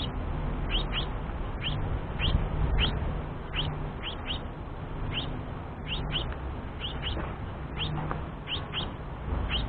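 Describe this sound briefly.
House finch fledgling begging.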